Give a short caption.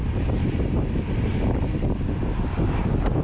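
Strong wind buffeting the microphone: a steady, rumbling roar of gusts with no let-up.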